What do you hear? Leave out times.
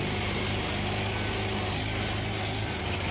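Farm tractor's diesel engine running steadily at an even speed, heard from the driver's seat.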